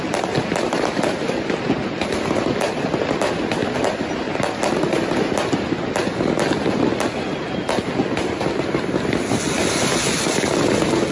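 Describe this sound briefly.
Many fireworks and firecrackers going off at once: a dense, unbroken run of sharp cracks and pops.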